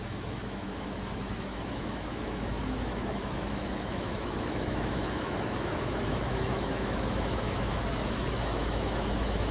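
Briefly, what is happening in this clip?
Plastic film pelletizing line running.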